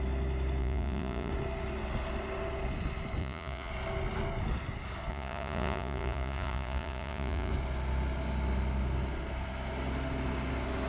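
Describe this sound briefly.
Combine harvester's diesel engine running steadily as the machine is driven, a loud, even drone.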